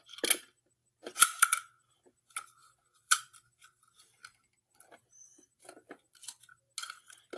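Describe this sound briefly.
Hard plastic clicking and clattering as a toy garbage truck and small toy wheelie bins are handled and knocked together. It comes in short spells with quiet pauses between them.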